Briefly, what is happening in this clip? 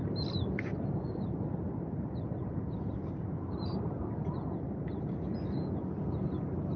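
Short, high bird chirps now and then over a steady low outdoor rush.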